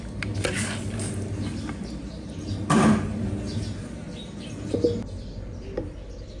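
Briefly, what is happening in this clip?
Black plastic spoon stirring and tossing sliced pork, shallots and herbs in a small nonstick pan, with irregular scrapes and sharp clicks of the spoon against the pan.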